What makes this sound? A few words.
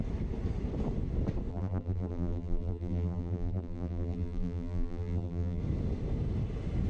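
train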